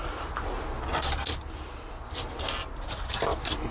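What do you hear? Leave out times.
Handling clicks and knocks of G-gauge track parts: brass rails, a metal rail joiner with its power-feed wire, and a screwdriver knocking against a wooden workbench.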